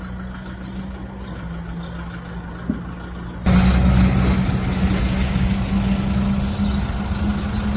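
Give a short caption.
A vehicle engine running nearby: a steady low hum with a few held low tones over a rumble.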